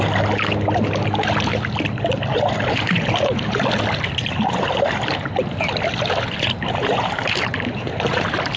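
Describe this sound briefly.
Kayak paddling in calm water: the paddle blades dip and splash, with drips and small clicks at an irregular pace.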